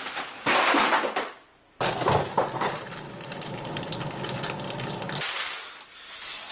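Rummaging in a refrigerator-freezer: a plastic bag of frozen food crinkles loudly about half a second in, then frozen packages knock and rustle, over a steady appliance hum that stops near the end.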